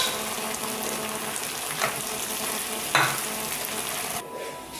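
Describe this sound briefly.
Chicken pieces sizzling in hot coconut oil in a frying pan while they are lifted out with a slotted spatula, with a few sharp knocks of the spatula against the pan.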